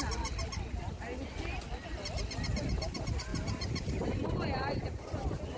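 Chatter of several people talking at once, with one voice standing out near the end. A rapid high-pitched chirping, about ten chirps a second, runs for a second or two in the middle.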